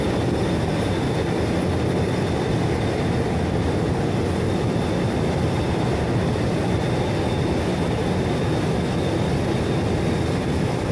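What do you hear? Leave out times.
Loud, steady roar of high-pressure steam venting from a ruptured underground steam main, with a thin high whistle held throughout.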